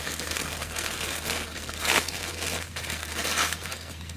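Plastic bag of noodles crinkling and rustling as it is handled and emptied, with louder bursts about two and three and a half seconds in.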